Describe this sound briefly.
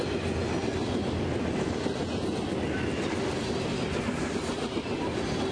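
Freight cars passing at speed: steel wheels rolling on rail in a continuous rumble, with a steady humming tone from the wheels and irregular clicks as they cross rail joints.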